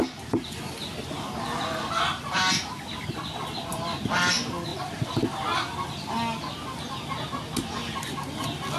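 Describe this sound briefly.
Cleaver chopping peeled sugar cane on a wooden chopping block.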